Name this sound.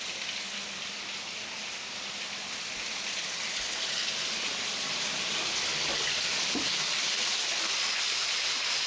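water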